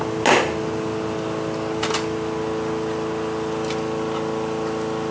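A sharp snap about half a second in as needle-nose pliers break a piece out of a brittle plastic CD case, then a few faint clicks of plastic and metal. A steady hum runs underneath.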